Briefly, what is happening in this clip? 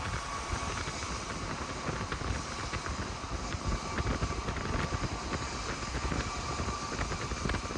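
Cabin sound of an Alstom NS-16 rubber-tyred metro train in motion: a steady rumble of running gear and tyres.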